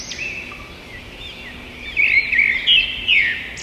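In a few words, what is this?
birds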